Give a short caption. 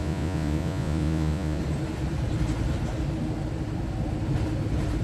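Scania OmniTown bus's diesel engine and running gear under way, heard inside the passenger saloon: a steady low rumble with a constant hum.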